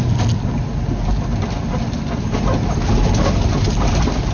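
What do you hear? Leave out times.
Truck engine running with road noise, heard from inside the cab while driving in traffic: a steady low rumble that swells a little a couple of times early on.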